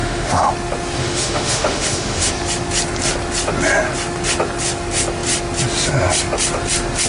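Brush applying a coat of grit-type liquid hockey tape over the tape on a hockey stick blade: faint, even brushing strokes, a few a second, over a faint steady hum.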